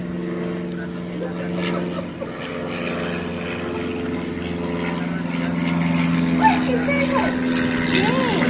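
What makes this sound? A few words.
engine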